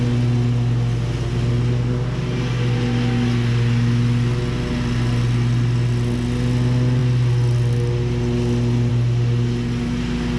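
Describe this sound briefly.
Zero-turn riding mower's engine running steadily while mowing a lawn: an even, continuous drone that swells and eases a little as the mower turns and moves across the yard.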